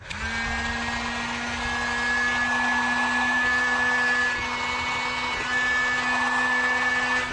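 Electric heat gun switched on about a third of half a second in and running steadily: a fan-motor hum over a rush of blown air, aimed at heat-shrink tubing on the cables.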